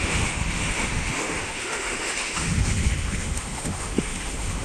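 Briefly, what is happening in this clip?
Wind gusting on the microphone over choppy river water, with a low, uneven rumble that swells and eases.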